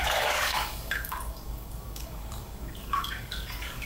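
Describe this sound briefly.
Water in a bathtub dripping and sloshing.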